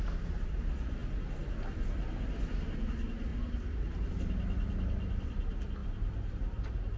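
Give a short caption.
City street traffic: a steady low rumble of a motor vehicle running close by.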